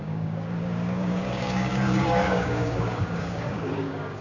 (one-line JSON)
{"title": "Madison International Speedway - ARCA Midwest Tour Qualifying", "date": "2022-05-01 12:45:00", "description": "Qualifying for the Joe Shear Classic ARCA Midwest Tour Super Late Model Race at Madison International Speedway. The cars qualify one at a time each getting two laps to set a time.", "latitude": "42.91", "longitude": "-89.33", "altitude": "286", "timezone": "America/Chicago"}